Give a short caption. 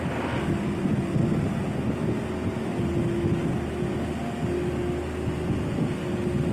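Kubota mini excavator's diesel engine running steadily under load as the machine digs and shifts about on its tracks, with a whine that comes and goes as the controls are worked.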